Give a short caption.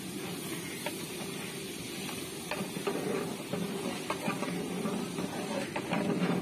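A long-handled metal ladle stirring thick curry gravy in a large aluminium pot.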